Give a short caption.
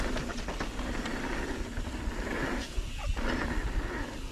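Mountain bike riding fast down a dirt trail: steady wind rush on the microphone with tyres rolling and rattling over the ground, broken by a few brief drop-outs.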